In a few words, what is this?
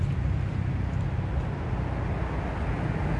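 road traffic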